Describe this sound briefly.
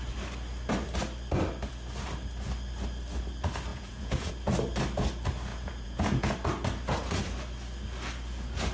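Scattered thumps, knocks and shuffling as snow-covered boots are taken off and stepped around on a doormat at a sliding patio door.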